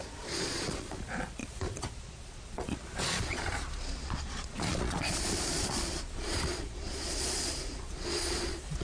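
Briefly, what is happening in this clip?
Table knife spreading margarine over slices of soft white bread: soft scraping and rubbing strokes with scattered sharp clicks of the knife and plate, at uneven intervals.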